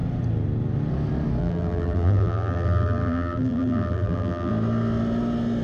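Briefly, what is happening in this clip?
Yamaha R15 V3's 155 cc single-cylinder engine heard onboard, pulling away and accelerating through the gears, the pitch climbing and dropping at each shift.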